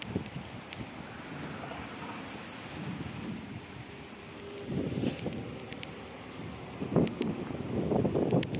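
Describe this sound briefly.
Wind buffeting the microphone in irregular gusts, over a steady rushing hiss.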